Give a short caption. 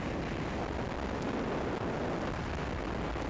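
Heavy wind buffeting the microphone over the steady drone of a Ford F-450's 7.3-litre Power Stroke V8 turbo-diesel running flat out near its 3,300 rpm maximum in fifth gear.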